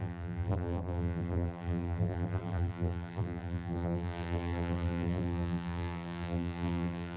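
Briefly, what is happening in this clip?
A motor vehicle's engine running steadily while travelling along a rough dirt track, with frequent knocks and rattles from the bumps.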